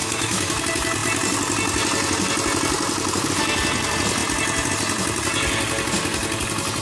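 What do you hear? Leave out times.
Single-cylinder diesel engine of a Kubota walk-behind hand tractor chugging steadily with a rapid, even beat, working under load as it pulls a disc plough through the soil.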